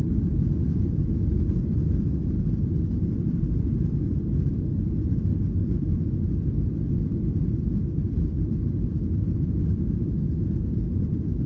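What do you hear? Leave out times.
Boeing 737-800 jet airliner heard from inside the cabin: a steady low rumble of engine and air noise.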